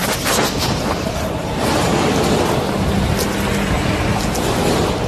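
Street ambience heard while walking along a pavement: a steady outdoor hiss, with a few sharp knocks about half a second in.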